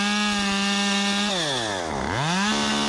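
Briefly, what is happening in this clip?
Chainsaw cutting into a palm tree's dead fronds and fibrous trunk, the engine revving up to full speed and falling back toward idle over and over between cuts, with a few short quick blips of the throttle.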